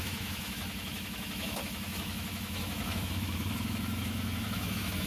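Auto-rickshaw (tuk-tuk) engine running steadily with a low, even throb, heard from inside the cab. A single sharp click comes a little under two seconds in.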